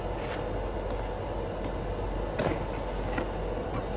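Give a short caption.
Cardboard packaging being handled: a few sharp taps and clicks as the box's carry handle is lifted and its top flap opened.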